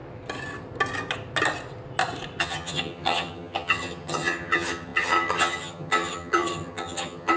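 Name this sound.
bowl scraping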